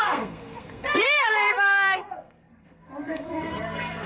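Unintelligible shouting from young players and sideline spectators during a junior rugby league game. About a second in comes a loud, high-pitched shout lasting about a second. A brief quiet gap follows before the calling resumes.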